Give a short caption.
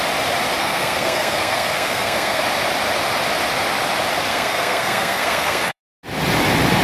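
Floodwater pouring over the steps of a concrete dam spillway and churning over the slabs and rocks below: a steady rush of falling water.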